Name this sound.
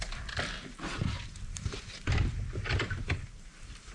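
footsteps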